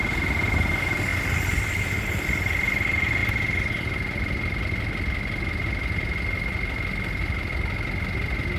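Engines of queued trucks idling, a low steady rumble, with a steady high-pitched whine over it.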